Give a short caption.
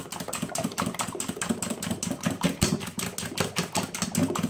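Wire whisk beating eggs and oil in a stainless steel mixing bowl: a rapid, steady clatter of the wires against the metal, broken by a few short pauses.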